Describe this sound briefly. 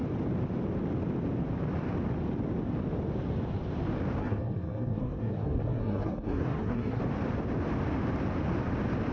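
Steady, loud wind noise from the air rushing over a paraglider pilot's action-camera microphone in flight, with no engine to be heard.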